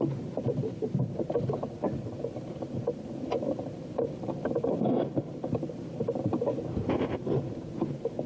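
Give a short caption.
On-board sound of a small boat afloat: a steady low rush with irregular knocks and clatters from the boat and its fittings throughout.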